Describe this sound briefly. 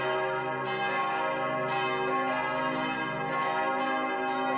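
Church bells from a four-bell peal cast by Perner, tuned C, E-flat, G and B-flat, ringing together. The strikes overlap continuously, so the sound stays loud and dense, with the bells' hum sustained underneath.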